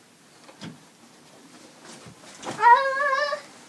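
A toddler's short vocal sound near the end: one call that rises in pitch and is held for under a second with a wavering pitch.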